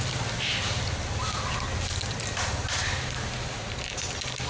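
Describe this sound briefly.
Cats eating dry kibble from plates, with scattered short crunching clicks over a steady low background rumble.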